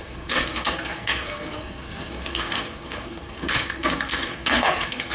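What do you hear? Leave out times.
Mussel shells clattering against each other and a stainless steel pot as they are stirred with a wooden spatula, in irregular clicks and knocks.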